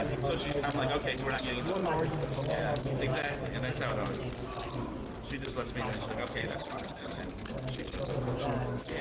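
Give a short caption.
Poker chips clicking and clattering over and over as players shuffle and handle their stacks at the table, with low voices in the background.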